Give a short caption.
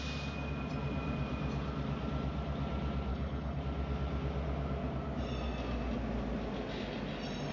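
A pair of EMD GP38-2 diesel locomotives approaching, their 16-cylinder two-stroke engines running with a deep pulsing rumble.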